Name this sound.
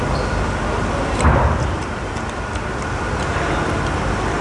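background noise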